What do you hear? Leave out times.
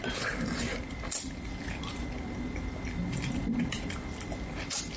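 Close-miked eating of spicy braised fish: wet sucking, slurping and chewing as meat is pulled off the bones, in irregular sharp smacks.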